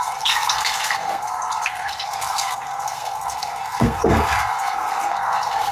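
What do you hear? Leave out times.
Kitchen tap running into the sink, the stream splashing over hands and a knife rinsed under it, a steady even hiss.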